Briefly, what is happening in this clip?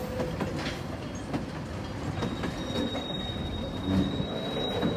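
Freight train tank cars rolling past, wheels clacking and knocking over rail joints and switches, with a thin high-pitched wheel squeal that comes and goes several times.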